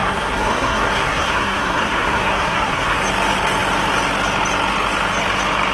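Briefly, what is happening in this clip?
Small crawler bulldozer's diesel engine running steadily as it pushes dirt.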